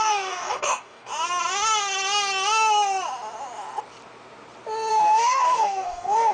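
Young infant crying: three long, wavering cries with short pauses for breath between, the middle one the longest.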